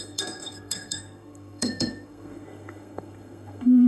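Metal teaspoon clinking against the inside of a ceramic mug while stirring a drink: quick ringing taps for about a second and a half, then two more about one and a half seconds in. A person's voice starts near the end.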